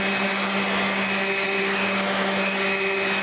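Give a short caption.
DeWalt random orbital sander running steadily, sanding the old finish off a wooden toerail: a constant motor hum with the rasp of the pad on the wood.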